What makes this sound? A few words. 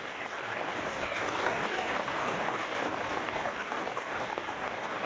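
applause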